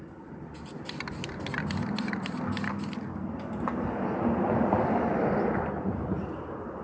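Aerosol spray-paint can: a quick rattle of clicks in the first half, then a hiss of paint spraying that swells and fades in the second half.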